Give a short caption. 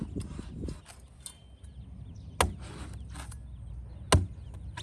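Chopping with a blade.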